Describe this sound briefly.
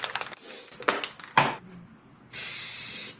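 Aerosol spray paint can shaken hard.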